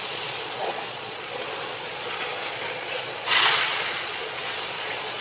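Outdoor insect background: a steady insect hiss with a short, high chirp repeating about once a second. A brief louder burst of noise comes about three seconds in.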